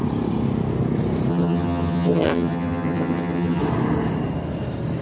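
Heavy truck engine running as it drives past, with a short vehicle horn toot about halfway through.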